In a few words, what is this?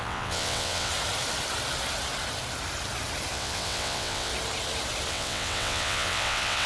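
hose spray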